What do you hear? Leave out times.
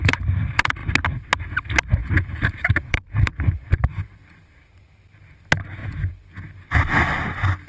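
Skis sliding and scraping through chopped-up powder snow, heard muffled through a GoPro's sealed housing.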